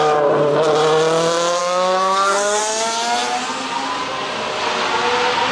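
Porsche 935 race car's turbocharged flat-six accelerating hard, its engine note climbing steadily, then dropping with an upshift about three and a half seconds in and rising again.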